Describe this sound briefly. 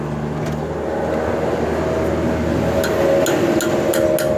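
Hammer striking a steel drift to drive a new ball bearing (6203) into an aluminium motorcycle engine case half.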